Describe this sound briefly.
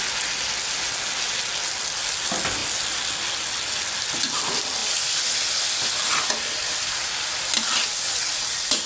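Chopped jackfruit frying in a metal wok with a steady sizzle.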